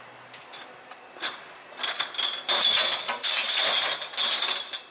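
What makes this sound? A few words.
glass bottles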